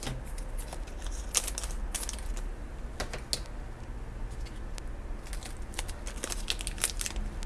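Light clicks and crinkles of small plastic toy miniatures and a foil blind-bag wrapper being handled and set down: a scatter of short, irregular taps.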